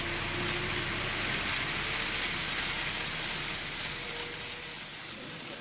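N-gauge model train (an E259-series set) running along the layout track: a steady hissing rattle of small wheels on rail with a faint motor whine. It eases off about four and a half seconds in and builds again near the end as a train comes closer.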